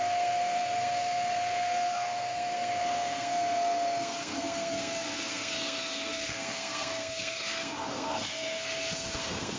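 Parkside PNTS 1500 C4 wet and dry vacuum cleaner running with a steady high whine while its nozzle sucks water out of a bucket. The whine drops a little in pitch about halfway through, and the slurping turns more broken and sputtery near the end as the water runs low.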